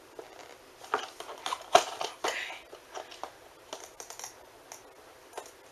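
Plastic toy packaging being worked open by hand: scattered crinkles, scrapes and clicks, the sharpest about one and a half seconds in.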